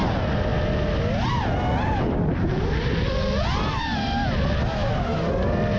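FPV freestyle quadcopter's brushless motors and propellers whining, the pitch swelling and dropping several times as the throttle is punched and eased through turns, over a steady rush of air.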